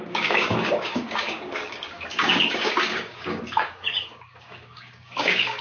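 Water splashing and sloshing in a plastic tub as a baby monkey and ducklings swim and thrash about in it. The splashing comes in three bursts: near the start, around the middle and near the end.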